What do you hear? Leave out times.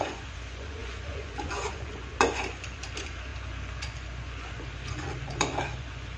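Perforated metal spatula stirring and turning puffed rice with fried potatoes and cauliflower in a metal kadhai: irregular sharp clicks and scrapes of the spatula against the pan, over light sizzling and a steady low hum.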